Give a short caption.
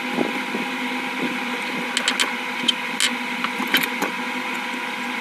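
Small metal bench vise being loosened and retightened on a thin wooden strip: scattered light clicks and knocks of metal and wood over a steady background hum.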